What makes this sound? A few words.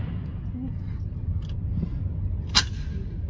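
rifle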